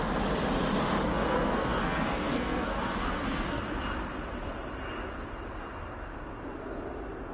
ratingen/ düsseldorf, wald nahe flughafen
flugzeugüberflug im wald hinter flugfeld, nachmittags
soundmap nrw:
social ambiences/ listen to the people - in & outdoor nearfield recordings